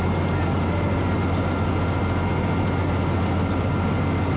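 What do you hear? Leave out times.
A 102 PRO rice combine harvester running steadily while cutting lodged, storm-flattened rice: a constant loud low engine drone under the dense rattle of the machine, with a thin steady high whine on top.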